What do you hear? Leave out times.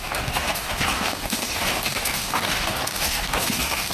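Hoofbeats of a saddled Appaloosa/Quarter Horse gelding loping on dirt and gravel footing, in a steady, rhythmic beat.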